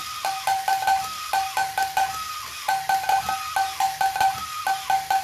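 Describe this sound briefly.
1960s Alps Teddy the Drummer toy bear beating the small drum on its chest.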